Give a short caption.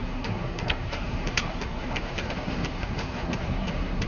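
A taxi's engine and road noise heard from inside the cabin as it drives slowly, with scattered sharp clicks.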